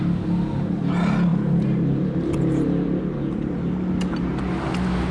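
A motor vehicle engine running steadily with a low hum, louder than the talk around it. A few light clinks of a spoon and fork against a soup bowl come in the second half.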